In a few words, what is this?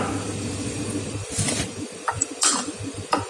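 spoon on jar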